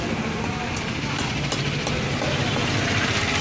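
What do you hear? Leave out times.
A large curved fish-cutting knife chopping fish on a wooden log block.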